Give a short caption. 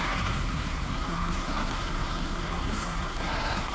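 Hooklift truck's diesel engine running steadily at raised revs while the hook arm lowers a waste container.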